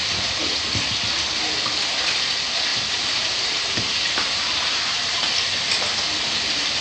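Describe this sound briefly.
Chicken drumsticks and thighs frying in a pot on high heat, a steady sizzle as they brown.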